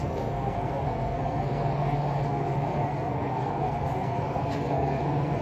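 Metro train running, heard from inside the passenger car: a steady rumble with a low hum and a higher whine over it.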